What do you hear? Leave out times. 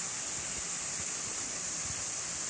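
Waterfall splashing into a pond.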